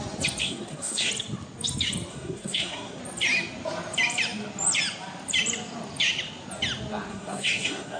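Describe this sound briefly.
Baby macaque crying.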